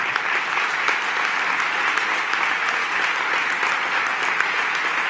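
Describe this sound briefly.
Large audience applauding.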